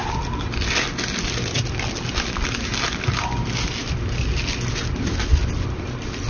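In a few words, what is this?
plastic bag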